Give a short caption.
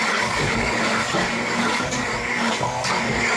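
Hand-held immersion blender running in a glass bowl of crêpe batter, its motor whirring steadily over the churning of the batter, with a few sharp clicks.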